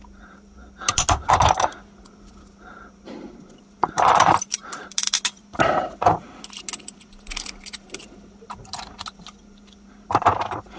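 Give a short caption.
Small steel lock parts of an antique percussion pistol clinking and clicking as they are handled and fitted back together by hand.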